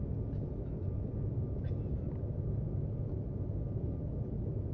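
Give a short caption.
Steady low rumble of a jet airliner's cabin noise in flight.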